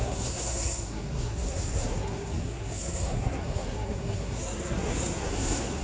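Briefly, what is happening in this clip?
MTR Kwun Tong line electric train running into the station and braking alongside the platform, with a heavy low rumble of wheels on rail.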